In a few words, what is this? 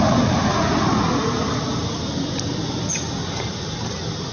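vehicle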